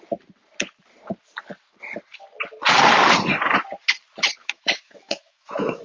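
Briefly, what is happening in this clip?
An animal close to the microphone: a string of small irregular clicks and ticks.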